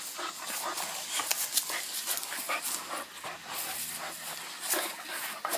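A dog panting and moving about on a leash: faint, irregular breaths with scattered small clicks and rustles.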